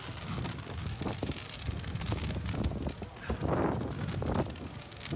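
Rushing air buffeting the microphone of the camera on a Slingshot ride capsule as it swings and flips: a loud, uneven rush that swells and dips in gusts.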